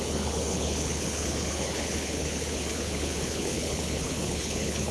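Heavy rain falling in a steady, even hiss, with a steady low hum underneath.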